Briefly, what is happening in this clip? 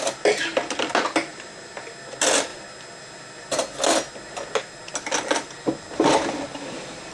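Crockery and cutlery clinking and knocking as a kitchen is tidied.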